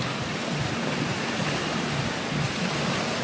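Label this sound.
surf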